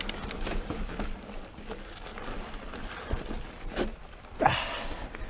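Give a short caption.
Mountain bike being ridden over sand and slickrock, heard from a camera mounted on the bike: a steady rumble of tyres on dirt and rock, frequent knocks and rattles from the bike over bumps, and wind on the microphone.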